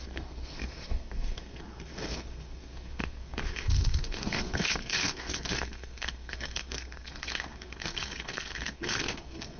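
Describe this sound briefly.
Yu-Gi-Oh! trading cards being slid and flicked through by hand, with the crinkling and tearing of a foil booster-pack wrapper.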